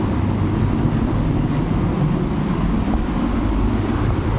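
Wind buffeting the microphone: a steady, loud, rumbling noise with no distinct events.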